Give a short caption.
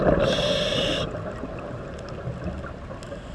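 Scuba diver breathing through a regulator underwater: several long gurgling rushes of exhaled bubbles, alternating with about five short, high hisses of inhalation.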